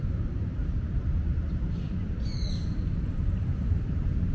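Tabby cat purring steadily while her head is stroked. A bird chirps once, briefly, about two and a half seconds in.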